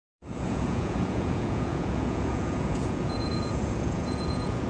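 Steady wind rushing over the microphone in an open, netted balloon gondola high above the ground. From about three seconds in, faint short beeps repeat roughly once a second.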